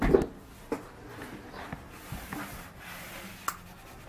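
Paper towel rubbing and wiping over a finished wooden surface, a low scratchy sound, with a bump just after the start and a sharp click late on.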